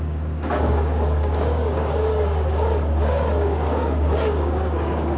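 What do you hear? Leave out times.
Mini rotary drilling rig running, its engine and hydraulic drive humming steadily.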